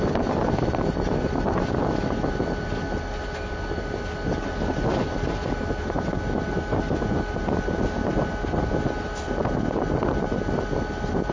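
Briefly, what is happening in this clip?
Running noise inside the cab of a moving Chicago and North Western SD40-2 diesel-electric locomotive: its EMD 16-cylinder two-stroke diesel running under way, mixed with wheel-on-rail noise and frequent rattles and clicks.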